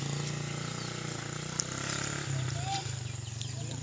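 Small motorcycle engine running steadily with a low, even hum that shifts slightly about halfway through.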